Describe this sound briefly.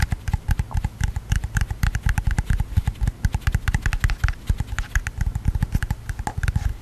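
Rapid tapping on plastic.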